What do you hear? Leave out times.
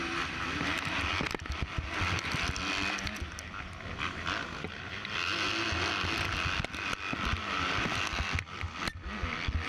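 Motocross bike engines revving hard under race load: the rider's own bike is closest, its pitch rising and falling as it accelerates and shifts, with other dirt bikes running alongside. Frequent sharp knocks from the bike hitting the rough track are mixed in, heard from a helmet-mounted camera.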